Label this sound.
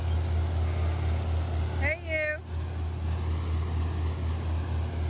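vehicle engine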